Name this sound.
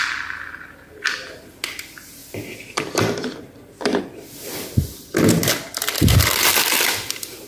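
plastic bag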